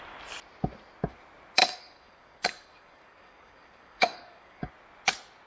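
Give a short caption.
A hand tool striking wood.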